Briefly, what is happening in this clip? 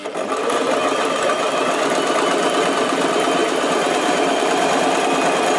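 Brother JS-23 household sewing machine stitching through fabric.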